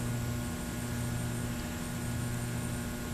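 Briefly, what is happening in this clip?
Steady low electrical hum with a background hiss.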